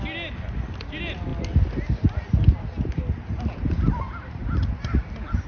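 Distant, indistinct high-pitched shouts and voices of children and spectators around a youth soccer field, with low rumbling bumps on the microphone.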